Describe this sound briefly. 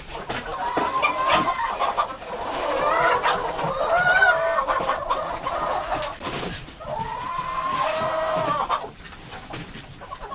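A flock of chickens clucking continuously.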